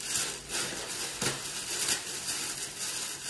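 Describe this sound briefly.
Clear plastic bag of biscuit crumbs crinkling and rustling as hands press and crush it on a table.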